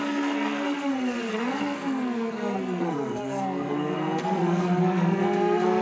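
2002 Acura RSX Type-S's 2.0-litre four-cylinder engine at racing revs, heard from inside the cabin. It holds its pitch, dips briefly about one and a half seconds in, falls for over a second as the revs drop, then climbs steadily as it accelerates again.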